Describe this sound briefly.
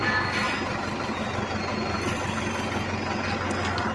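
Forklift engine running steadily while the forklift reverses, its reversing alarm giving short high beeps on and off.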